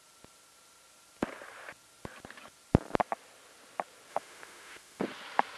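Aviation headsets being handled and put on: a dozen or so sharp, irregular clicks and knocks, with two short stretches of rustling, one after about a second and a half and one near the end.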